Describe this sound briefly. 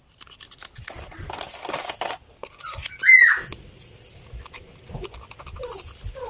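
Scissors snipping through a plastic nail-sticker sheet, with small clicks and crinkles of the sheet and the plastic tray.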